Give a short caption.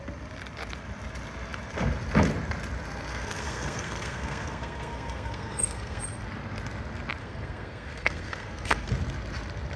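2021 Vmoto CPA electric motorbike's electric motor whining as it rides, its pitch rising and falling as it speeds up and slows down, over tyre and wind noise.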